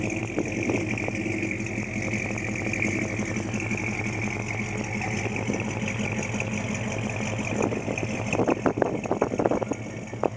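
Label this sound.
car engine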